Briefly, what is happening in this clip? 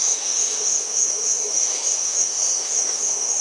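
A steady, high-pitched insect chorus trilling without pause.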